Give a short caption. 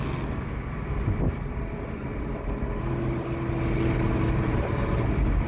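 A third-generation Ford Coyote 5.0 V8 swapped into an S197 Mustang, accelerating hard several times with its pitch climbing on each pull, over steady road noise. It is heard from inside a following car.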